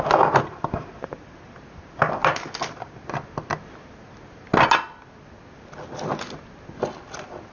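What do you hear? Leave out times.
Hands handling a small tin candy box and working its lid open: scattered metallic clicks, taps and rustles, with one sharp click late on.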